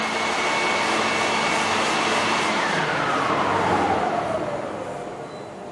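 Electric leaf blower running at full speed with a steady high whine, then switched off by its timer about two and a half seconds in, the whine falling in pitch as the motor winds down.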